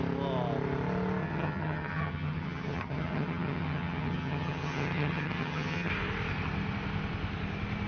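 Motorcycle engines running close by, with a steady low engine hum. One engine note rises and wavers early on, then cuts off about two seconds in. A single sharp click comes about three seconds in.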